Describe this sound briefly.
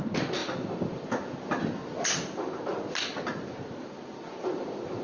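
Sharp cracks of golf clubs striking balls in the driving-range bays, about seven loud ones and many fainter ones at irregular intervals, over a steady low background murmur.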